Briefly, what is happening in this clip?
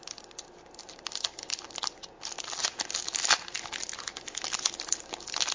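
Thin clear plastic wrapper around a small toy crinkling as fingers handle it, in quick irregular crackles.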